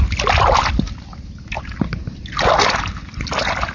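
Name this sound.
water splashing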